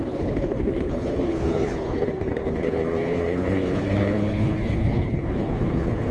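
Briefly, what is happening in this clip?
Small racing moped engine running hard, its pitch rising and falling again and again with the throttle, over a steady rush of noise.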